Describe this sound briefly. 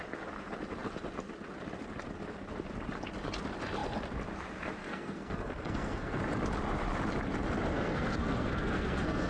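Steady rush of wind on the microphone mixed with the riding noise of an e-bike going downhill.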